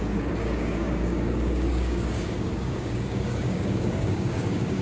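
Steady low rumble of engine and road noise heard inside the cabin of a moving Hyundai i20.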